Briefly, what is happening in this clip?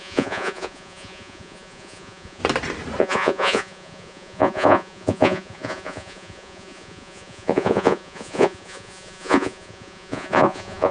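Cardboard packaging of an iPad Pro box being handled on a tabletop: irregular taps, knocks and short rubbing scrapes as the paperboard insert tray is lifted off the tablet.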